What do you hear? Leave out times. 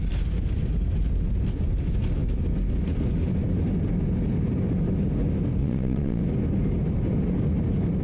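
Loud, steady low rumble of a jet airliner's engines and wheels on the runway, heard from inside the cabin during the landing roll.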